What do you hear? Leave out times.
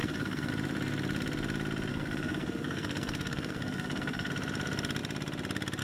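Single-cylinder diesel engine of a two-wheel hand tractor running steadily while pulling a loaded trailer.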